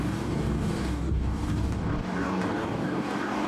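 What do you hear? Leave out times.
Police siren yelping.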